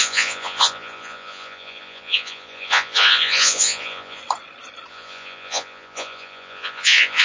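Paper pages of a photobook being turned by hand: three rustling page turns with crisp flicks of paper, one roughly every three to four seconds.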